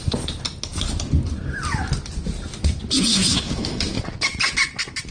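Four-week-old miniature Australian Shepherd puppies whimpering in short calls, one whine falling in pitch about one and a half seconds in, with scuffling and clicking as they move about on the bedding and wire pen.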